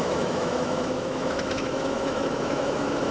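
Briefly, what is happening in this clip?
Detroit Diesel Series 60 EGR diesel engine of a 2001–03 MCI D4500 commuter coach running steadily, its pitch drifting gently up and down.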